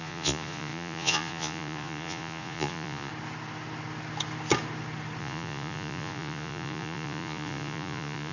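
Handling noises at a workbench as a small metal vise is positioned and an LED bulb's base is fitted into its jaws: a few sharp clicks and knocks, the loudest about four and a half seconds in. A steady low hum runs underneath.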